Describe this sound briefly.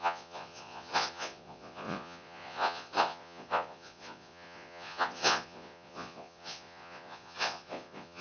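Fresh cauliflower being cut and broken apart into florets on a wooden board: irregular crisp snaps and crunches as the stems give way.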